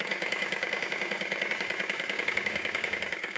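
Old sewing machine running at a fast, steady stitch, sewing lace onto the edge of a saree; it slows and stops near the end.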